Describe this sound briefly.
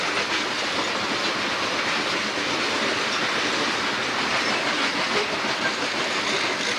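A long string of CSX coal hopper cars rolling past: a steady, unbroken rush of steel wheels on the rail.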